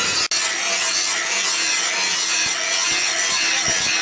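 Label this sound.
angle grinder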